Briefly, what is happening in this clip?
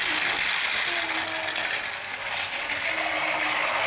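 Battery-powered toy train running on plastic track.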